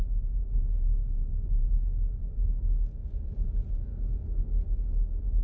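Steady low rumble of a car's engine and road noise heard inside the cabin as it drives slowly along a road, with faint scattered ticks over it.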